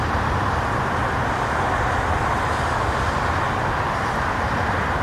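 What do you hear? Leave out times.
Turbofan engines of a twin-engine widebody jet airliner on final approach, a steady noise with a low rumble underneath.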